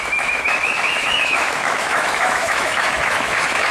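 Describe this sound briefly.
Audience applauding.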